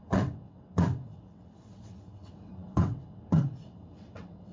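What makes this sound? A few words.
cake pan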